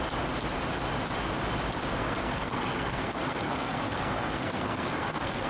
rain bouncing of the balcony railing adding subtle bell sounds to the rainstorm noise.
Poznan, Poland, 9 June